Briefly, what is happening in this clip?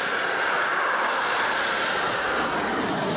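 1/5-scale F-16 model jet's engine running as the model taxis.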